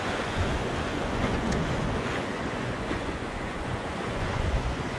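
Sea surf washing against rocks, with wind buffeting the microphone in uneven gusts and a few faint clicks.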